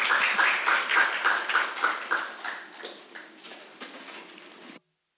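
Audience applauding, the clapping dense at first and then thinning and dying away. The sound cuts off abruptly shortly before the end.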